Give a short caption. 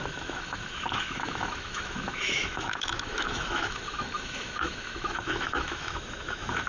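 Irregular knocks, taps and crackles with no clear rhythm: an unexplained banging noise.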